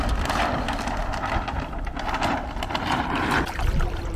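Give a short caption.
Wind buffeting the microphone, a fluctuating low rumble under an uneven outdoor hiss.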